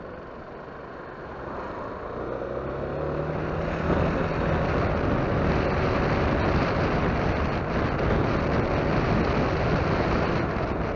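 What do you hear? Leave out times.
Yamaha X-Max 250 scooter's single-cylinder engine running under way with wind rush.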